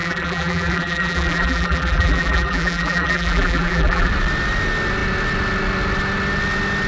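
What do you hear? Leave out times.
Quadcopter's electric motors and propellers running steadily in flight, heard up close from the camera on board, a high whine over a low drone.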